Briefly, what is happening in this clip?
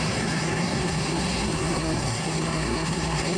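Laser engraver marking a metal plate: a steady high hiss with warbling, gliding whines as the beam sweeps across the design, over a constant machine hum.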